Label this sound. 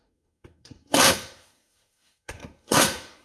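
power tool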